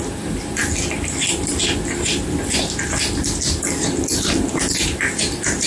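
Cat chewing raw fish giblets: a faint run of chewing clicks, about three a second, starting about a second in.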